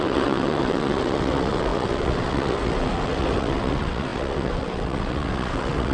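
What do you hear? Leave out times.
Sea surf breaking and washing over the rocks below, a steady rush that swells louder as waves come in, with wind buffeting the microphone.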